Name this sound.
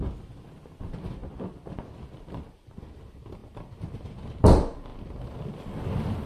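inflatable toy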